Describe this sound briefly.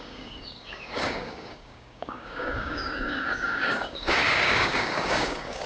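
Footsteps and rustling on a muddy trail.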